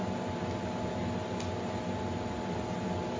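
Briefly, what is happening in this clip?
Steady mechanical hum with several constant tones, from a running household appliance.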